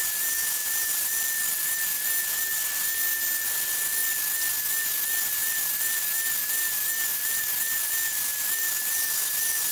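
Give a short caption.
Cordless drill-driver running steadily as a makeshift lathe, spinning a brass workpiece in its chuck against a hand file: a constant high motor whine with a slight waver, over the hissing rasp of the file on the turning brass.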